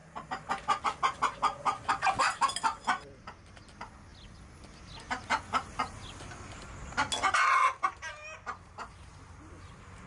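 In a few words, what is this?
chicken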